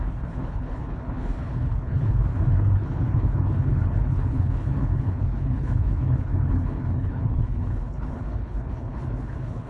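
Road and engine noise inside a moving car's cabin: a steady low rumble that grows a little louder about one and a half seconds in and eases off again near the end.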